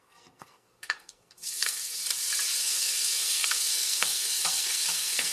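Small pieces of ham fat hitting a hot stainless-steel sauté pan and starting to sizzle about one and a half seconds in, then sizzling steadily as the fat renders. A wooden spatula stirs them and knocks against the pan now and then.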